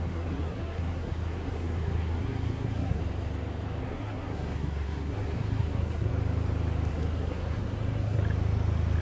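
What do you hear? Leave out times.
Congested city street traffic.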